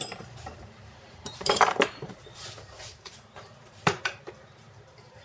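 Metallic clinks and taps of a screwdriver against the metal body of a Hilti demolition hammer held in a bench vise. There is a quick burst right at the start, a cluster about one and a half seconds in, and one sharp clink about three and a half seconds in.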